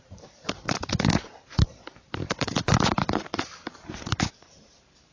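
Handling noise from a phone being moved about: irregular rustling, scraping and clicking, with a sharp knock about one and a half seconds in, dying away near the end.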